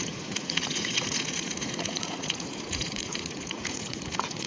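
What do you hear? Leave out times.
Batter-coated fish sizzling as it fries in hot oil, a steady crackling hiss.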